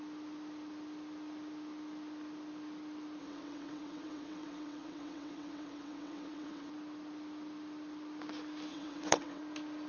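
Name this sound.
computer click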